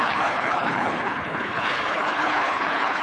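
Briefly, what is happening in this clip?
Highway traffic passing below: a continuous rush of tyre and engine noise from cars and trucks, swelling and easing as vehicles go by.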